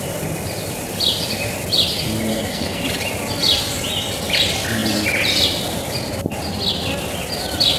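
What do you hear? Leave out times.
Birds chirping in short, repeated calls throughout.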